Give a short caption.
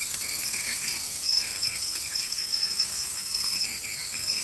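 High-speed dental drill whining as its bur cuts away decay from a tooth, the whine wavering in pitch as it bears on the tooth.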